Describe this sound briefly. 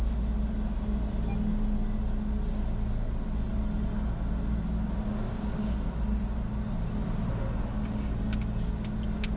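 Steady low drone and rumble of idling engines in a ferry's enclosed car deck as vehicles slowly queue to drive off, with a few faint ticks.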